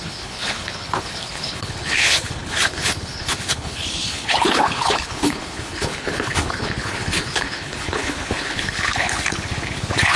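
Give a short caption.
Bamboo poles and rope being handled while a bamboo bucket lift is rigged and worked by hand: irregular knocks and clicks, with some trickling water.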